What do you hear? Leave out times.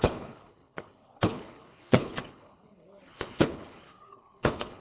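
Fireworks going off.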